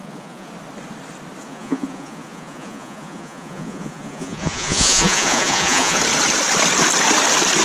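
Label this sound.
stream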